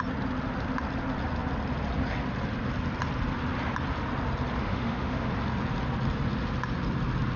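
Steady rumble of road traffic, broken by pairs of sharp ticks that come about every three seconds.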